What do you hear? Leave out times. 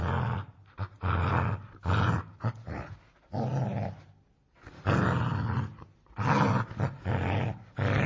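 A dog snarling and growling aggressively in rapid, irregular bursts, like an attacking dog.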